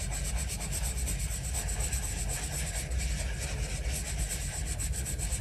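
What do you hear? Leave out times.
Faber-Castell Polychromos oil-based coloured pencil rubbing lightly on paper in small circles, a soft steady scratching. The paper is dusted with a powder blender, so the pencil lays colour down with barely any pressure.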